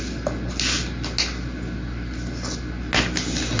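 Trading cards being handled and slid into sleeves: faint rustling with a few light clicks, and a sharper tap about three seconds in as a card is set down on the playmat.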